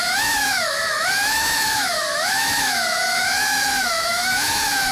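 GEPRC Cinelog 35 cinewhoop's motors and ducted propellers whining, the pitch dropping sharply at the start, then wavering up and down with the throttle.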